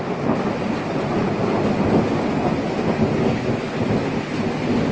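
Thunderstorm: rain falling with a steady low rumble, no sharp claps.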